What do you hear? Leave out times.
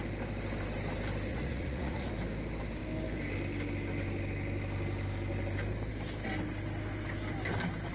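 JCB 3DX backhoe loader's diesel engine running steadily while the backhoe arm and bucket push and lift a heavy log, with a few sharp knocks from the bucket against the wood.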